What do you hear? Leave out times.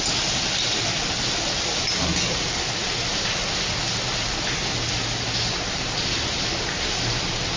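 Onion and prawn masala sizzling steadily in oil in a cast-iron kadai, an even hiss.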